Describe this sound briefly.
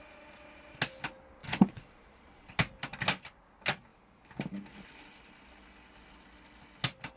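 Mechanical clicks and clunks from a 1980s Ferguson 3T17 radio cassette player: its piano-key transport buttons being pressed and the cassette door opening.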